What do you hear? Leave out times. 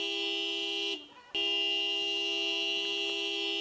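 Minivan horn sounded by a dog inside the van.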